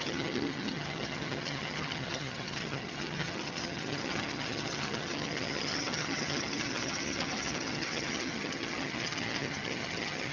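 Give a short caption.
H0-scale model freight train running along the layout track: small wheels clicking over rail joints under a steady running rumble that grows louder as the long string of wagons rolls by.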